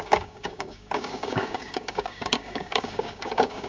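Plastic case of a small portable CRT television being handled and pried at: a run of irregular clicks and knocks as its clipped-together halves are worked and the set is turned over on the bench.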